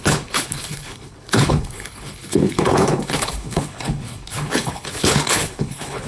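A cardboard parcel being handled and opened by hand: several sharp knocks and rips of the packaging, with rustling between them.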